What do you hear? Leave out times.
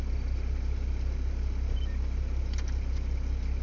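Nissan Patrol GR Y60's diesel engine idling steadily, heard from inside the cab, with a few light clicks and rattles.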